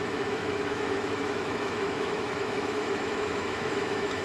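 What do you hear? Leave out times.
Steady mechanical hum with a droning mid-pitched tone from the open cable lift running in the volcano's shaft.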